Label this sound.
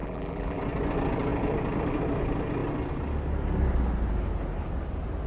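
diesel railcar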